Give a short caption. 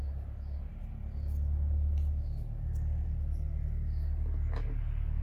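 Small clicks and taps of thin laser-cut plywood puzzle pieces being handled and fitted, over a steady low rumble.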